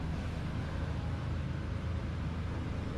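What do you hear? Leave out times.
Steady low rumble with a hiss over it: the running noise of a restaurant kitchen's large cooking stations.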